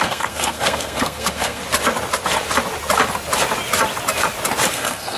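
Tea-plucking shears snipping through tea bushes: a run of sharp, uneven clicks, about three a second, with leaves rustling.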